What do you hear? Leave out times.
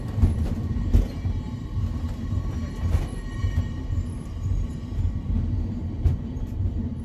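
Angels Flight cable-hauled funicular car running along its rails, heard from inside the wooden car: a steady low rumble with a faint hum and occasional sharp knocks from the running gear.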